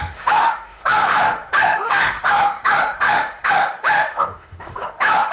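A Boston terrier barking rapidly and repeatedly, about two sharp barks a second, with a short pause near the end.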